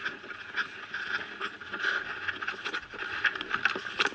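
Walking through grass with the gear close to the microphone: steps, rustling and handling noise, with irregular small clicks and knocks, a few louder ones near the end.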